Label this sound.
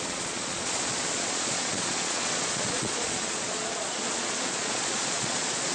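wind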